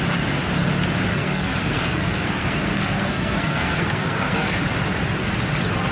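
Outdoor ambience: small birds giving short high chirps about once a second over a steady low hum.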